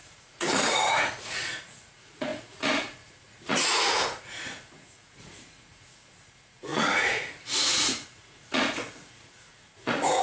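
A man's heavy, forceful breathing, hard puffs and exhales every second or two, as he strains through a set of barbell preacher curls.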